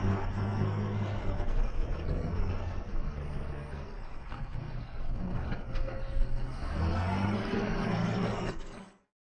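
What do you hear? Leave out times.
John Deere 544K wheel loader's diesel engine running as the loader drives and manoeuvres, with higher whining tones coming and going.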